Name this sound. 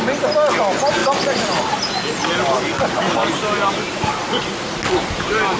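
football players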